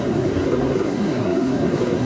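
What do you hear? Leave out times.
A steady machine hum with two constant tones, broken by a few short knocks.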